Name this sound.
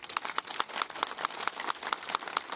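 applause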